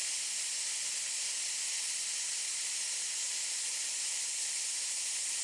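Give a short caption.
Loud, steady hiss of steam escaping from a 7-1/4 inch gauge live steam locomotive, with no chuffing beat.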